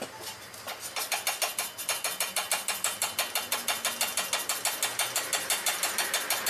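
Hand ratchet turning a Torx bit to back out the brake caliper bolts, its pawl clicking rapidly and evenly. The clicking starts about half a second in.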